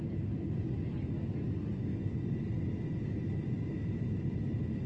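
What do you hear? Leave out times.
Cabin noise inside a Boeing 767-400ER on approach with its flaps extended: a steady roar of the engines and of air rushing over the airframe.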